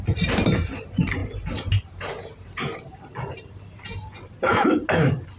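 Close-up eating sounds of rice and fish curry eaten by hand: wet mouth smacks, chewing and fingers working rice on a steel plate, with a louder burst about four and a half seconds in.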